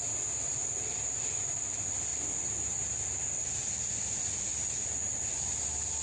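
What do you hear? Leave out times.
Insects trilling in a steady, unbroken high-pitched drone, over a faint low rumble.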